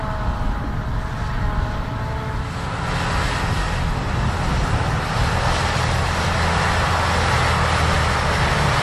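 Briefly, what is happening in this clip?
Big Fendt tractor's six-cylinder diesel running steadily under load while pulling a soil leveller, a low engine drone under a steady rushing noise.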